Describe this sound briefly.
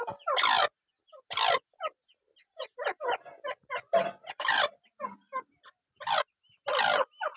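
Grey francolin hen with her chicks, giving a long irregular run of short calls, some loud and some soft.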